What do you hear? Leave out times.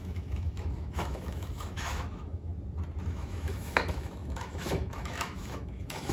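Scissors snipping through construction paper, faint irregular snips with the paper rustling as it is turned around the hand-shaped outline.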